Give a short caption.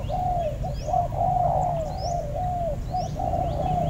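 Spotted doves cooing in a rapid, nearly unbroken run of low phrases.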